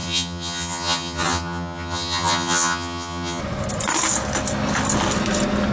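Hard plastic fishing lures with metal treble hooks clinking and clattering against each other as they are picked through by hand in a plastic tackle box. There are several separate clicks, the loudest about four seconds in.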